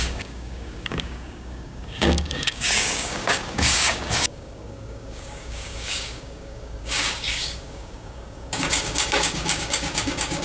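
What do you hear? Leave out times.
Objects being handled and set down on a work desk: scattered knocks, clicks and rustles.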